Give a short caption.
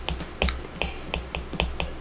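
Stylus tip tapping and clicking on a tablet's glass screen while handwriting.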